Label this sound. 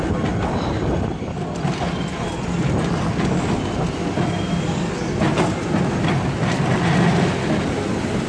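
amusement ride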